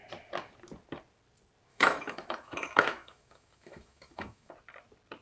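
Clicking and clattering of a hard plastic DeWalt Tough Case bit organizer and its loose metal driver bits as a tight-fitting bit holder is worked at by hand to pry it loose, with a louder burst of clatter about one and a half seconds in.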